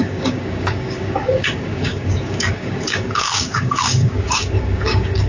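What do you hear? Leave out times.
A person eating close to the microphone.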